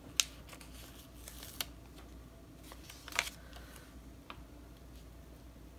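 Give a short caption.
Paper and sticker sheets being handled: soft rustling and scraping with scattered sharp clicks and taps.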